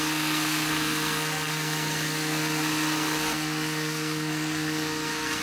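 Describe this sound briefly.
Stihl MM 55 C tiller's small engine running at high, steady speed while its tines churn the soil.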